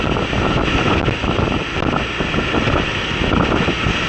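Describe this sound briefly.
Wind rushing and buffeting on the microphone of a camera mounted on a moving scooter, with many irregular gusty thumps, over the steady running noise of the ride.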